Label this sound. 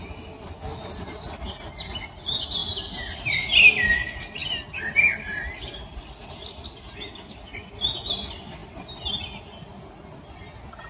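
rooster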